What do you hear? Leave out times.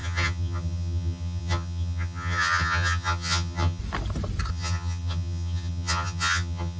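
Fishing lures and tackle clicking and rattling in a clear plastic tackle box as a hand sorts through it: scattered sharp clicks and a few short rustling scrapes, over a low steady rumble.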